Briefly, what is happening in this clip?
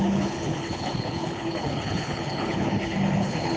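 Steam-hauled passenger train running on the track, heard from an open carriage window: a loud, steady rumble and clatter of the carriage wheels, with a thin squeal that comes and goes as the train rounds a curve.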